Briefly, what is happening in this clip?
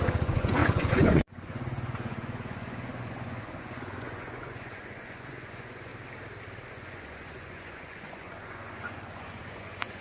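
Shallow stream running over stones, a steady even rush, with a few faint clicks.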